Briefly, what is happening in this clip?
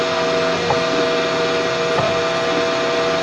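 Homemade 3D printer running a slow print: its stepper motors hold a steady whine at two pitches, with faint scattered ticks.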